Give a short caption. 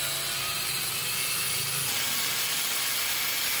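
Handheld angle grinder with an abrasive cut-off disc cutting through a steel gun barrel: a steady, high grinding with the motor's pitch wavering as it is loaded in the cut.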